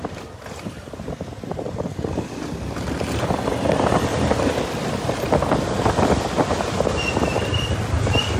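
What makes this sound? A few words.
wind noise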